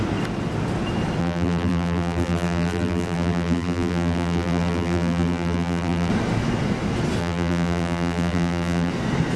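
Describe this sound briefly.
Amtrak passenger train departing and its stainless-steel cars rolling past: a steady rumble of wheels on rail, with a few faint clicks over the rail joints.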